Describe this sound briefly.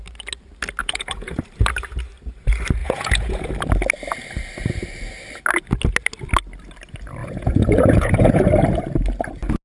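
Seawater sloshing and gurgling around an underwater camera close to the surface, with many sharp knocks and clicks.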